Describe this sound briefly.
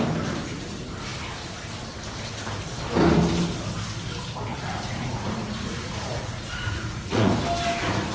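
Water running from a row of wall taps as several people wash for ablution (wudu), with a steady splashing and rushing and several short louder bursts of splashing or voices.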